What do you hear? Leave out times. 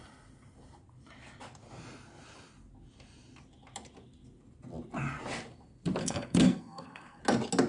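Metal hand tools clinking and knocking as a tube box spanner and socket are fitted onto and turned on a bolt under a car bonnet.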